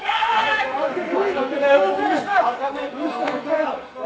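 Men's voices shouting and calling across a football pitch, several overlapping, the words not made out.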